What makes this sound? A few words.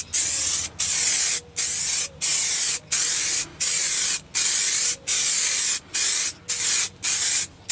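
spray can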